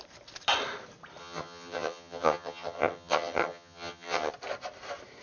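Automatic transmission fluid dripping and pattering irregularly from the edge of a loosened transmission oil pan that has no drain plug.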